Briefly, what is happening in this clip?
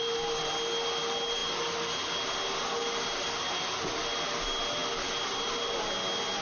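2014 Hoover WindTunnel 2 Rewind (UH70825) upright vacuum cleaner running on a rug, with a steady motor whine.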